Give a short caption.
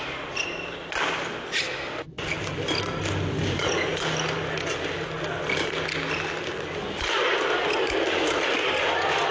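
Badminton rally: rackets crack sharply against the shuttlecock at irregular intervals, with shoes squeaking on the court over a crowd murmur in a large hall.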